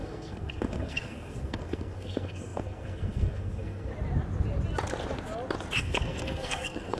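Tennis balls struck by rackets and bouncing on a hard court during a doubles rally: sharp pops at uneven intervals, the loudest about four and a half seconds in.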